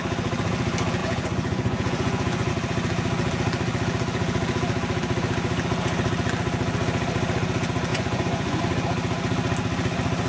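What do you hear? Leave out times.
Trial motorcycle engine running steadily as the rider works through a rocky section.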